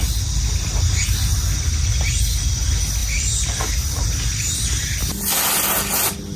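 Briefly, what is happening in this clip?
Light rain outdoors: faint, scattered ticks of drops over a low rumble.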